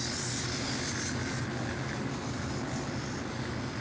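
A hexapod robot's hobby servos whirring and its feet scuffing on carpet as it turns in place. The sound is faint, strongest in the first second or so, and fades away as the robot comes to a stop.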